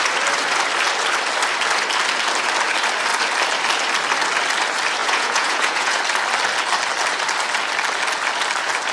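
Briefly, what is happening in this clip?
Large audience applauding at length, breaking out suddenly and going on steadily and loudly.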